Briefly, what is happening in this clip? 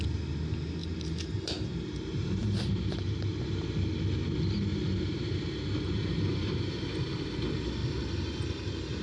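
Tata tipper truck's diesel engine running steadily while its emptied tipper body is lowered.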